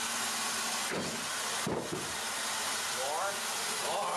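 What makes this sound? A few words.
electric motor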